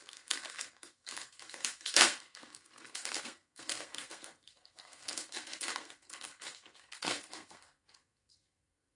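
Small plastic packaging bag crinkling and crackling in the hands in irregular bursts as it is handled and opened, with one sharper crackle about two seconds in. The crinkling stops about seven and a half seconds in.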